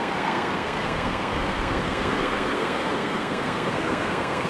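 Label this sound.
stream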